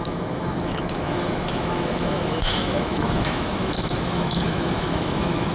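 Scattered light clicks and taps, one sharper about two and a half seconds in, from a utility knife and a thin template being handled on a red oak board while a knife line is scored into the wood.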